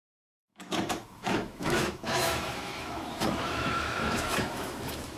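A wooden front door being unlocked and opened: starting about a second in, a run of sharp clicks and knocks from the lock and handle, with a short steady squeak in the middle.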